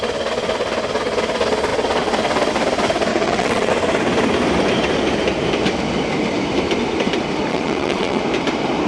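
Narrow-gauge steam train passing close by, its steady running noise growing a little louder as it comes on. From about five and a half seconds in, the coaches roll past with repeated wheel clicks over the rail joints.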